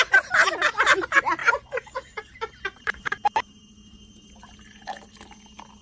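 A woman laughing loudly, her laugh trailing off over a few seconds. Then orange soda is poured from a plastic bottle into a glass, a faint liquid pouring sound.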